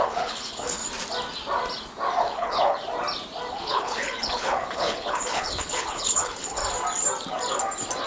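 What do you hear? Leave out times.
A dog whining and yipping, with many short cries in quick succession.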